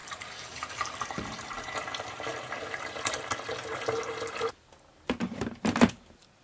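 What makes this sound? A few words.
tap water, beeper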